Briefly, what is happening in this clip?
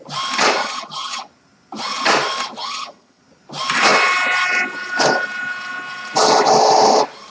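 Epson WorkForce WF-3540 inkjet printer making a colour copy. It pulls the paper in.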